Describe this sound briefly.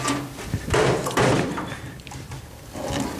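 Hand pop-rivet gun setting rivets through a thin aluminum floor panel: a dozen or so sharp snaps and clicks in irregular groups as the handles are squeezed and the mandrels break.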